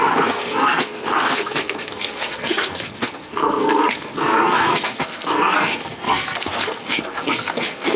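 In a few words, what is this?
dog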